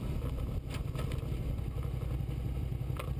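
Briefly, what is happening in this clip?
Sport motorcycle engine heard from an onboard camera on a track lap, with steady wind noise. The engine note rises and falls with the throttle.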